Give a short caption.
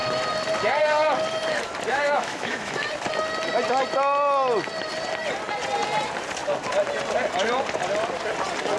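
Roadside spectators calling out drawn-out cheers to passing marathon runners.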